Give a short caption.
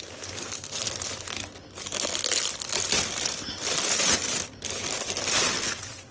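Clear plastic packaging bags crinkling and rustling in irregular bursts as clothing is handled and pulled out of them, with some tearing.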